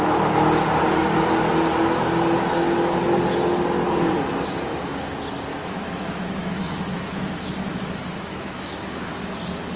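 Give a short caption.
Two Chevrolet Camaros launching in a drag race.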